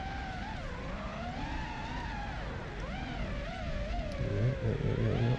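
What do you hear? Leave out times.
FPV quadcopter's brushless motors whining, the pitch climbing and dropping again and again as the throttle is worked in flight.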